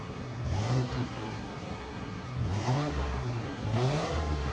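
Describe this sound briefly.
Mitsubishi Pajero's 3.0-litre V6 revved over and over through a new full stainless-steel exhaust system.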